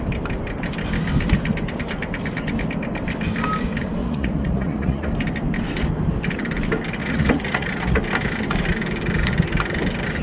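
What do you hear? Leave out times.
Bicycle rolling along a concrete bridge deck, with wind buffeting the microphone as a fluttering low rumble.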